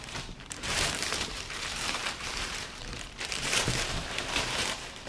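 Clear plastic wrapping crinkling and rustling in irregular bursts as a mini longboard is pulled out of it.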